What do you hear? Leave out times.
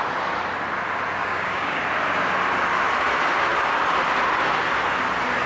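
Road traffic passing.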